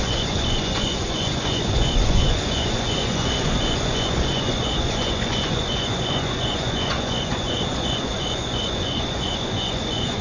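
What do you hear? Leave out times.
Crickets chirping at night: one steady high trill alongside a rapid, evenly repeating chirp.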